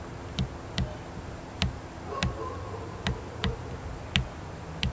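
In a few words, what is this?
camera controls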